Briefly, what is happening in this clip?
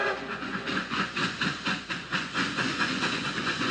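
Three steam locomotives working hard in a tripleheader, their exhaust beats overlapping in a fast, steady pulsing.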